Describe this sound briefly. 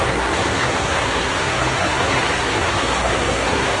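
Fast-flowing river running over rocks and through whitewater: a steady, even rush of water.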